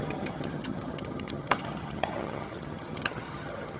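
Ballpark ambience during baseball fielding practice: a steady background murmur broken by scattered sharp clicks, with a louder knock about one and a half seconds in.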